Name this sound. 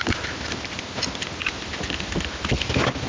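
screwdriver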